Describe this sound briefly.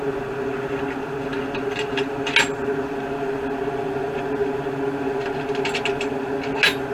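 Metal hold-down clamps on a CNC machine's bed being loosened and moved.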